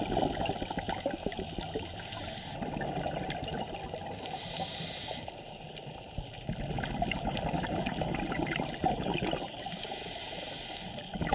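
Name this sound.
scuba bubbles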